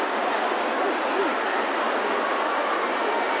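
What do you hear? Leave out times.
Steady, loud din of a large arena crowd, many voices and calls mixed together, in the confusion after a loud bang.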